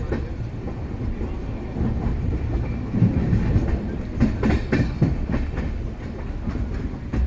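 Sinhagad Express passenger coaches running along the track: a steady rumble of wheels on rail with clickety-clack as the wheels cross rail joints, a cluster of clacks in the middle and another near the end.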